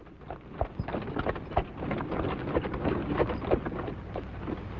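Horse-drawn cart moving off: a horse's hooves clip-clopping in a dense, irregular clatter that builds up over the first second and eases off near the end.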